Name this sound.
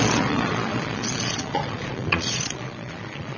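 ratchet wrench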